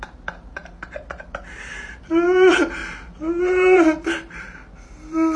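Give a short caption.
A dog barks a few times, the last bark the loudest.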